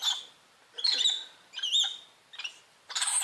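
A group of excitable small monkeys calling: short, high squeaks and chirps that rise and fall in pitch, a few at a time at first, then many overlapping squeals from about two and a half seconds in.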